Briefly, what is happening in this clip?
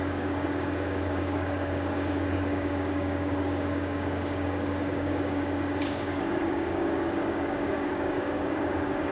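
Forge air blower running steadily, a constant hum with rushing air, feeding the fire to heat a steel rod for bending.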